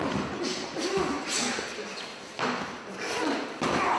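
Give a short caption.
Stunt fight rehearsal on floor mats: bodies and feet thudding onto the mats in several sharp impacts, with shouts and grunts of effort from the performers.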